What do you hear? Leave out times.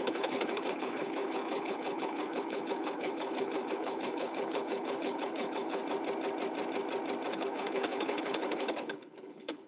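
EverSewn Sparrow 25 computerized sewing machine running steadily as it stitches a buttonhole with its one-step buttonhole foot.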